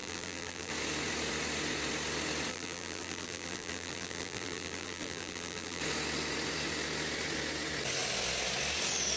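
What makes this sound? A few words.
diesel engine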